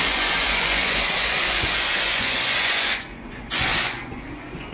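Aerosol can of insecticide spraying against mosquitoes: one long hissing blast of about three seconds, then a short spurt a second later.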